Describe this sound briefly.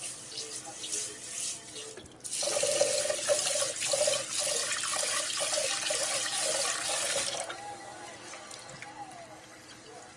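Rice being washed by hand in a pot at a kitchen sink: grains swished in water.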